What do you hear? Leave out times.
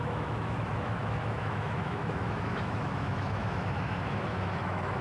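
Steady outdoor background noise with a low hum underneath and no single event standing out.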